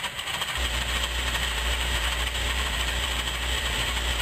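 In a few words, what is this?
metal lathe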